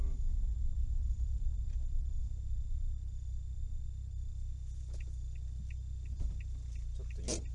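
Low rumble of a car driving on a wet road, heard inside the cabin, easing off about halfway as the car slows. Then crickets chirp steadily, about three short high chirps a second, with one short sharp noise near the end.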